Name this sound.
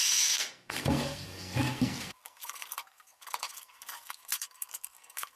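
drill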